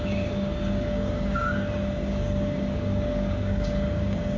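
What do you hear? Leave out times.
Four-week-old kittens mewing faintly: a few short high squeaks.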